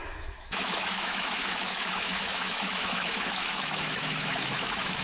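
Stream water running steadily, cutting in abruptly about half a second in after a brief low rumble.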